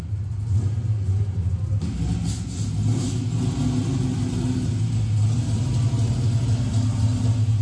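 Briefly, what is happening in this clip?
Fox-body Mustang drag car's engine rumbling steadily, heard from drag-race footage playing on a TV.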